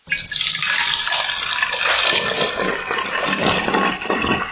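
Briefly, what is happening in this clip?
Water splashing and pouring, busy with small clicks and knocks.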